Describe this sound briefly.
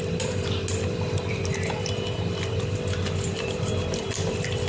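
A whisk beating a runny egg mixture in a stainless steel bowl.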